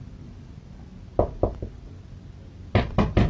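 Hand knocking hard on a door: three lighter knocks about a second in, then a loud, quick run of four smacks near the end.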